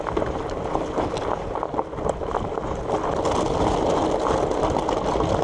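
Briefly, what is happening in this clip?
Surly Moonlander fat bike rolling along an old railway bed, its wide tyres going from grassy track onto loose ballast stone: a steady rolling noise with many small clicks and rattles of gravel.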